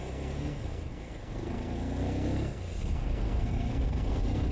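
Motorcycle engine running while riding, its pitch rising as it speeds up about two seconds in. From about three seconds in, a heavy low rumble grows louder under it.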